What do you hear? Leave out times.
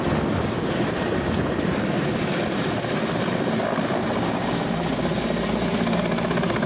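Mi-17-type military transport helicopter's rotors and turbines, loud and steady as it flies low and banks close overhead.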